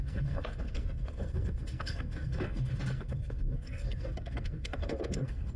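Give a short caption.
Small clicks, scrapes and rattles of a steel clutch cable and mechanics' wire being handled and twisted together by hand.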